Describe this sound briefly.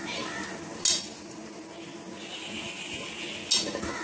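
Hands sweeping grated coconut and chopped ingredients across a plate into a steel bowl.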